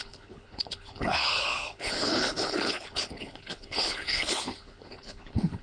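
Close-miked wet eating sounds from a person biting and sucking braised meat off a beef leg bone. Small smacking clicks run throughout, broken by three loud slurps, each under a second long.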